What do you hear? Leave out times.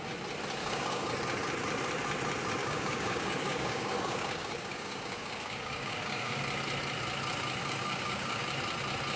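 Ford 5.4-litre three-valve Triton V8 idling, heard up close from the engine bay and from under the truck, its tone and loudness shifting as the microphone moves around it.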